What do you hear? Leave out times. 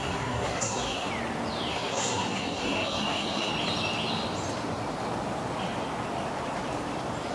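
Outdoor background of birds calling.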